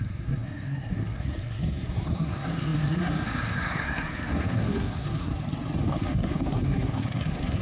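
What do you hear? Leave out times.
Engines of a car and a motorcycle on a dirt track.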